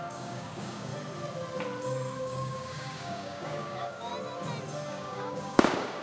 Manlleu, Barcelona, España - Revetlla de Sant joan